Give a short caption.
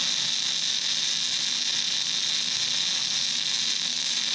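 Electric arc welding on a steel tractor linkage hook.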